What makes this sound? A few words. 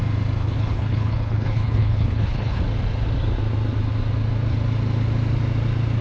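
motorcycle engine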